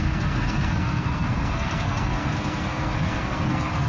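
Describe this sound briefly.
Massey Ferguson 7718 tractor's six-cylinder diesel engine running steadily while it pulls a slurry tanker across a field.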